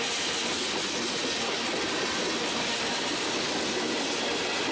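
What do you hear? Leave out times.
Freight train's tank cars rolling past close by: steady, unbroken wheel-on-rail noise from the passing cars.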